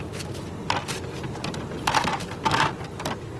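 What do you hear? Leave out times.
Irregular clatter of knocks, taps and short scrapes as utensils and containers are handled.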